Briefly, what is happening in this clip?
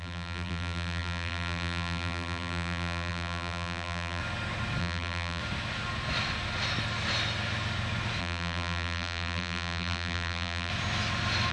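Union Pacific GE diesel freight locomotives, an AC45CCTE leading an AC44CW, approaching with their engines running and growing gradually louder.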